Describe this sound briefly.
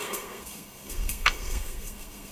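Metal tines of a wire scalp massager rubbing and scratching over closely buzzed hair, in soft repeated swishes.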